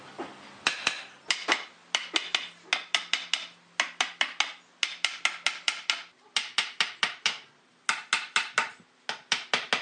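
Hammer blows on a solid-wood bench's backrest slab: runs of quick, sharp knocks, about four a second, with short pauses between runs, starting about half a second in.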